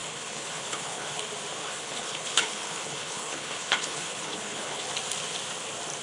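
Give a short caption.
Battered cauliflower florets deep-frying in hot oil, a steady sizzle.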